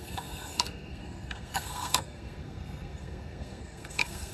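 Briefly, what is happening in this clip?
Carpenter's pencil scratching along an oak handle blank as it traces around a hatchet handle, with the small clicks and knocks of the handle and pencil being shifted. The sounds come as a few short scratches and clicks.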